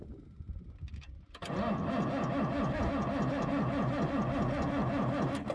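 Starter motor of an old mining loader's engine, jumped across the solenoid terminals with a screwdriver, cranking the engine over with a rhythmic chug for about four seconds. It cuts off suddenly near the end without the engine running on.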